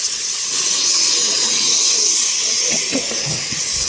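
Aerosol can of Pam cooking spray giving a steady hiss as it coats a baking pan, greasing it so the batter won't stick.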